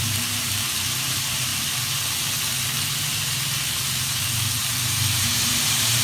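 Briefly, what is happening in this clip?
Skewered, butter-basted chicken kebabs sizzling on a hot tawa over medium heat.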